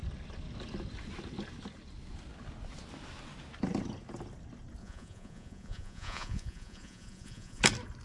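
Gasoline trickling from a fuel can's flexible spout into a generator's fuel tank, under a steady low rumble of wind on the microphone. A single sharp click near the end.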